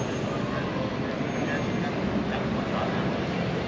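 Busy city street ambience: a steady rumble of traffic with indistinct chatter from passersby.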